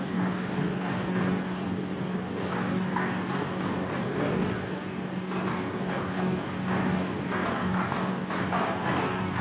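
Table tennis rally: the celluloid ball clicks sharply off the paddles and the table, at times several strikes a second, over a steady low hum.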